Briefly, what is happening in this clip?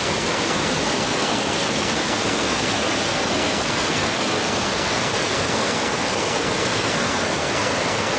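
Waterfall rushing: a loud, steady noise of falling water, unbroken throughout.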